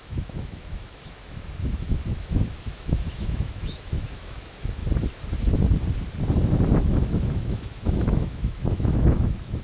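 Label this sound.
wind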